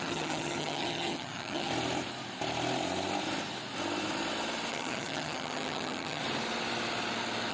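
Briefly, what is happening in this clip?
Diesel engines of two tractors, a Farmtrac 60 T20 among them, running hard under load as the chained tractors pull against each other in a tug-of-war.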